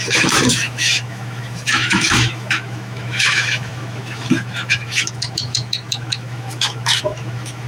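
Kittens playing in a cardboard box, their claws scratching and tapping on the cardboard and a plastic lid: scattered scrapes and rustles, then a quick run of light ticks a little past halfway. A steady low hum runs underneath.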